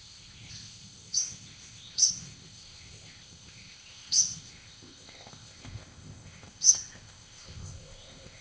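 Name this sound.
bird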